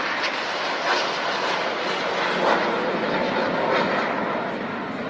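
Jet noise from a formation of BAE Systems Hawk T1 jets flying past, their Adour turbofan engines making a steady rushing sound that eases a little near the end as the jets draw away.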